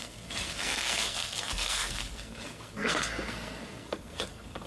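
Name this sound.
plastic wrap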